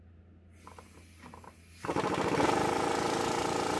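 A few light clicks of tools, then about two seconds in a pneumatic impact wrench starts hammering loudly and rapidly on a front shock mounting bolt of the truck. Right after this run the crew say it sounded like the nut or bolt broke, and the bolt did snap off.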